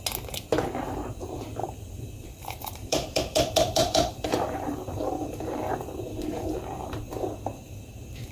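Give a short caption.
A spoon stirring thick cornmeal porridge in a pan: a soft, wet scraping.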